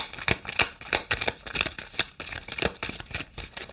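A deck of oracle cards being shuffled by hand, with a quick, irregular run of card slaps and flicks.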